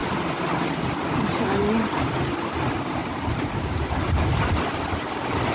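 Strong wind from a dust storm blowing steadily and buffeting the microphone, with a heavier gust about four seconds in.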